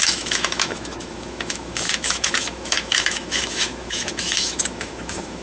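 A square sheet of origami paper being folded diagonally and creased by hand: soft, crisp paper rustles and crackles, coming irregularly.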